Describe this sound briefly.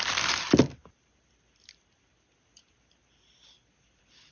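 Paper washi tape rolls being handled and unrolled, giving soft papery rustling and crinkling with a few small clicks.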